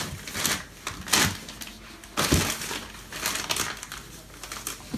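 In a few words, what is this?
puppy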